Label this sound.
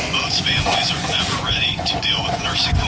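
voice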